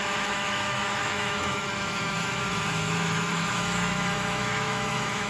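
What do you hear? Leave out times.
Electric countertop blenders running with a steady whirring drone, mixing milk soda.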